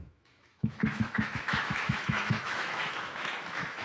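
Audience applauding, starting about a second in, with a few loud sharp claps at first and then a steady patter of many hands.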